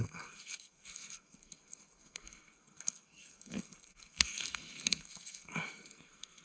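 Knife cutting through a whitefish fillet along the backbone and rib bones: a few short scrapes and clicks spread through, with a soft low thump just after the start.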